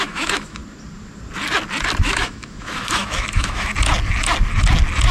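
Fishing reel being cranked to retrieve a lure: a rapid run of small clicks that pauses briefly about half a second in, then carries on, growing a little louder.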